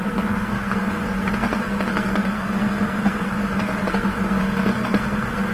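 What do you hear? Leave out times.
Steady low mechanical hum with faint hiss, unchanging throughout.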